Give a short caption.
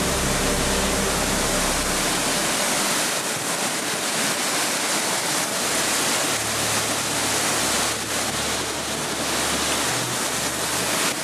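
Steady rushing of whitewater from the Merced River and Vernal Fall: a dense, even roar of water, with low rumbles coming and going.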